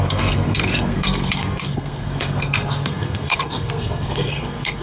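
A metal spoon clinking and scraping against a small ceramic bowl as oyster sauce is scraped out of it: a string of sharp, irregular clinks.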